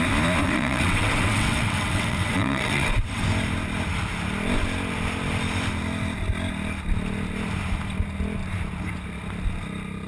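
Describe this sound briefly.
Motocross bike engine heard onboard while riding.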